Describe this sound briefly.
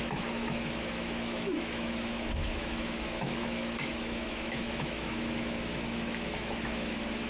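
Spoons and a fork clicking and scraping against a plate and a bowl while eating, as irregular light clinks over a steady background hiss.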